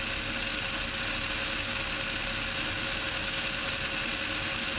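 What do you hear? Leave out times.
Steady drone of a Cessna 172's engine and propeller in flight, heard from inside the cockpit, with a faint steady tone running through it.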